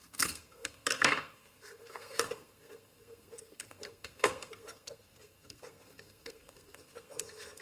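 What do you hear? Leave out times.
Small screwdriver working the brass terminal screw of a 5-pin socket and a wire being handled on a plastic switchboard: scattered sharp clicks and light scratching as the neutral wire is fastened into the terminal.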